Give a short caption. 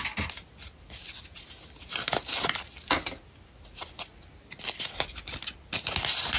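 Paper and thin wrapping rustling and crinkling under the hands, with small sharp crackles and clicks, as a folded toy leaflet is handled and opened. It comes in irregular bouts.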